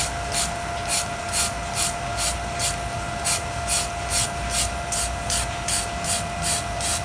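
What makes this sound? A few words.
pencil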